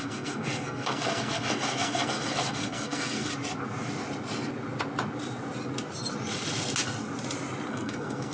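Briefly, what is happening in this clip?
Blue shop towel rubbing and wiping out the inside of the compressor's oily air-filter cover, with a few sharp clicks and knocks as the cover is handled.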